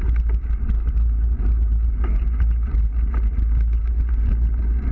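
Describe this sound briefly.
Steady rumble of wind and ground noise on the microphone of a camera moving fast along a rough forest trail, with a few small knocks.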